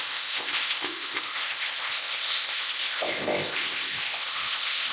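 Diced potatoes, carrots and celery sizzling as they fry in hot clarified butter in a cast-iron Dutch oven, stirred with a wooden spoon. A few short ringing clinks from the steel bowl in the first second or so.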